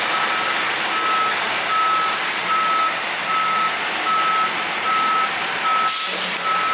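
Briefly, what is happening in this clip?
NJ Transit highway coach backing out of its bay.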